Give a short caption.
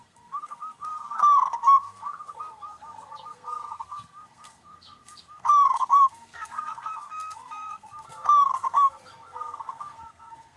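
Zebra dove (perkutut) cooing.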